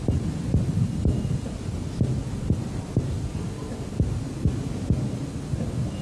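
Chest percussion by hand: a finger strikes a middle finger laid flat on the lower chest wall, giving short taps in three sets of three, about half a second apart. It is done over the lower ribs to map where the lung's resonance gives way to the liver's upper border.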